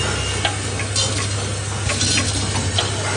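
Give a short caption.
Vibratory bowl feeders of a three-bowl automatic counting and packing machine running. A steady low hum sits under a constant hiss and rattle of small screws and plastic anchors jostling along the bowls' spiral tracks, with sharp clicks now and then.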